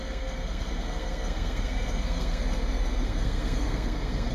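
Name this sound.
freight train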